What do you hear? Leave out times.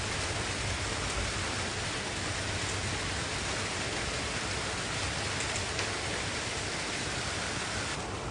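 Steady rain, an even hiss that does not let up.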